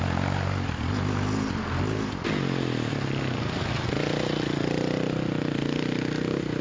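Dirt bike engine revving as the motorcycle rides past, its pitch rising and falling with the throttle; from about four seconds in it holds a higher, steadier note.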